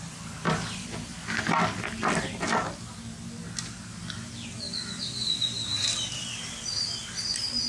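A metal mesh strainer knocks and clatters several times in the first three seconds as fried pakodas are lifted from the hot oil in an iron kadai. In the second half, birds chirp repeatedly.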